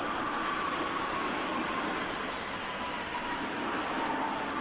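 Boeing 777-300ER's GE90 jet engines during the landing rollout: a steady roar with a high whine that slowly falls in pitch.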